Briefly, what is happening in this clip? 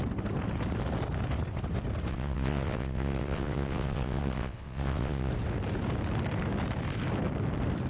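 Steady, loud rush of freefall wind blasting across a jumper-worn camera's microphone during a skydive.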